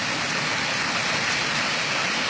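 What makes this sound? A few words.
rain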